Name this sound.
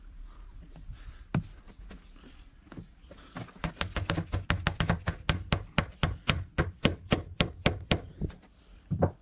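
wood tapping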